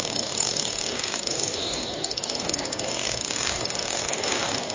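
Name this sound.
fishing reel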